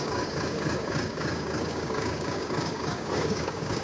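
Diesel farm tractor engine running steadily under way, heard close up from on board as it drives along a rough stony track.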